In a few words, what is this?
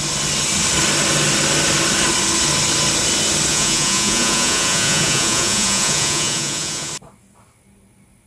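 milling machine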